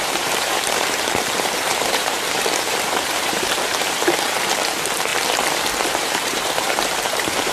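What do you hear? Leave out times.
Steady rain falling in a forest: an even hiss of rainfall with many single drops ticking sharply over it.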